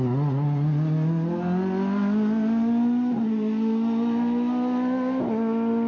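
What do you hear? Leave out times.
Race-modified first-generation VW Scirocco hillclimb car at full throttle, its engine revs climbing and snapping down at quick upshifts.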